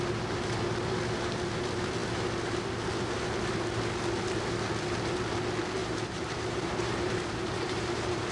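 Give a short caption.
Claas Mega 360 combine harvester running steadily as it harvests sunflowers through its Oros sunflower header.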